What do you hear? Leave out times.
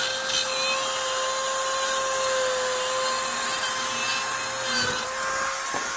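Corded rotary cutout tool with a guide-point bit, running at a steady high whine as it cuts through drywall around an electrical box.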